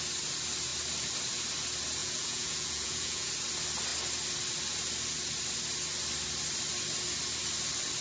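Steady machinery noise: a strong, even hiss over a constant low hum, unchanging throughout.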